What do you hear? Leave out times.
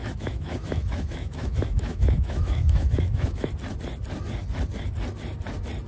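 Bow drill being worked for a friction fire: a sourwood spindle grinding into a sourwood hearth board under a fatwood bearing block, spun by steady back-and-forth bow strokes on a twisted plastic grocery bag bowstring. The result is a rhythmic wooden grinding and rubbing.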